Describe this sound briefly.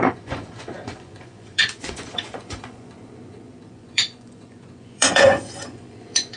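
Knife clinking and scraping against a butter dish as pats of butter are cut off a stick and dropped into an empty nonstick pot.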